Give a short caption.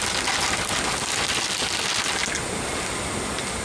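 A few clanks as the metal grill lid is handled.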